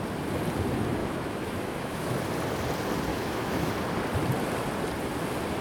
At the beach, sound of the waves
Zoom H2n MS +XY
Taitung County, Taiwan, 29 October 2014, 21:32